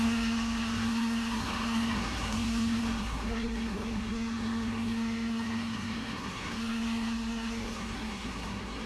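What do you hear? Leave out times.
Truck-mounted duct-cleaning power vacuum running: a steady hum under a loud rush of air.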